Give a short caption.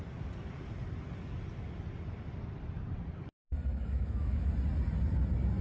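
Traffic noise with wind on the phone's microphone.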